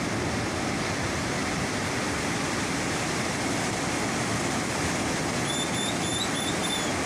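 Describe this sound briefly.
Ocean surf breaking and washing ashore in a steady, even rush.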